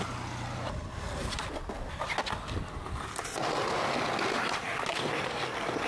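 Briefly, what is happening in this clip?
Skateboard wheels rolling over skatepark concrete, with sharp clacks of the board popping and landing several times.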